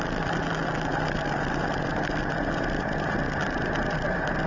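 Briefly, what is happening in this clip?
Electric drive motor of a Bergamont e-MTB whining under full Turbo-mode assist, its pitch wavering slightly, over a steady rush of wind and tyre noise on asphalt.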